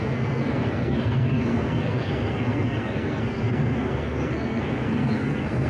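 Open-air ambience: a steady, gently pulsing low rumble, with faint high bird chirps scattered through it.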